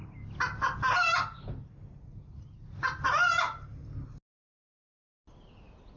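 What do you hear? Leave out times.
Domestic chickens clucking: runs of short clucks broken by three longer, louder calls, over a low steady hum.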